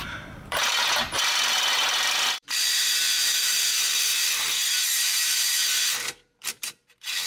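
Power saw cutting through a thick steel tow-hook ring on a bumper bracket, running in three long stretches with short breaks between them. The blade is worn and dull, but it is still cutting.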